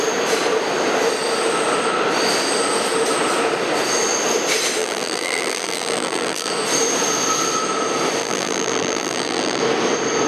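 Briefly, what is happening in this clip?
New York City Subway R188 train pulling out of an underground station.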